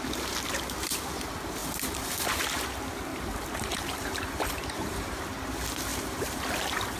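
Water sloshing and swirling around a person wading waist-deep through a stream, with several sharp clicks or splashes, the loudest about a second in.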